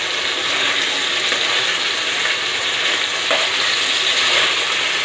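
Chicken breast fillets sizzling steadily in honey garlic sauce in a nonstick wok. A metal spatula tapping the pan twice, about one and three seconds in.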